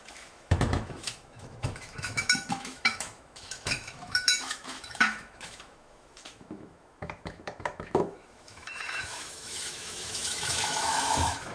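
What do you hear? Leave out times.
Glass clip-top storage jars (IKEA Korken, 2 litre) being washed in a stainless steel kitchen sink.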